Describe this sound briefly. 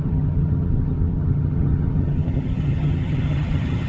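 Goodman 4-ton air-conditioning condenser running.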